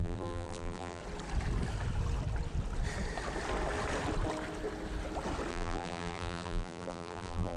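Wind buffeting the microphone over the sea washing against the shore rocks, a gusty rumble under a steady hiss.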